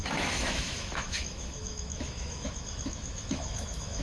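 A cricket trilling steadily in the background, a high, evenly pulsing chirp. A short rustle comes just after the start, and a few light knocks follow.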